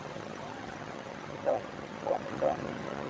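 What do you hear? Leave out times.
Steady wash of low surf on a wide sandy beach.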